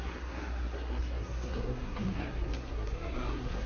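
City bus engine idling with a steady low rumble while the bus stands in neutral with the handbrake on, with faint voices and a few light knocks over it.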